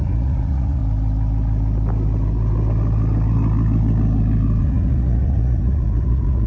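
Holden VE SS wagon's 6.0-litre V8 idling through a straight-piped 3-inch stainless steel exhaust with the mufflers deleted, a loud, steady, deep idle with no revving.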